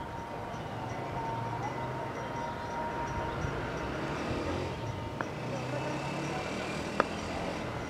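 Steady outdoor background rumble with faint distant tones, broken near the end by two sharp knocks about two seconds apart, the second louder.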